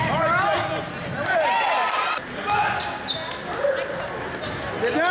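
Basketball game on a hardwood gym floor: the ball bouncing, sneakers giving short squeaks, and voices from players and spectators, echoing in the hall.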